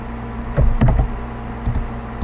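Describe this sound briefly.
Computer mouse clicks and keyboard taps, picked up as dull, irregular knocks and thumps through the desk, over a steady electrical hum.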